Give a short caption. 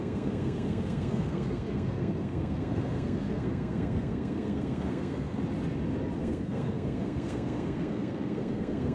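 Covered hopper cars of a freight grain train rolling past close by: a steady, loud rumble of steel wheels on rail, with wheels clicking over rail joints.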